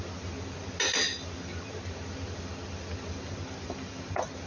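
Metal fork and spoon clinking against a plate: a quick double clink about a second in, then single clinks near the end.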